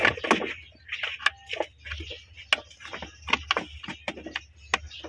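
Irregular metal clicks and taps of a wrench working a bolt on a car's automatic transmission shift-cable linkage, a few sharp ticks a second.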